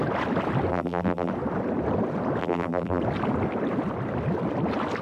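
Steady underwater water ambience: a dense rush of bubbling, gurgling water with many small crackles.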